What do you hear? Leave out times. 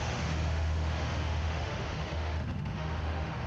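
Antonov An-22 Antei's four Kuznetsov NK-12MA turboprops with contra-rotating propellers, landing: a loud propeller drone whose pitch falls as the aircraft passes.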